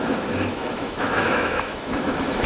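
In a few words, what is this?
breathing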